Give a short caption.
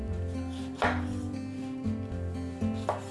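A chef's knife cutting through a lemon on a wooden cutting board.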